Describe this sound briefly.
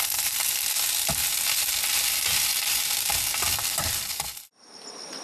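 Rubbing and scraping on a wooden board.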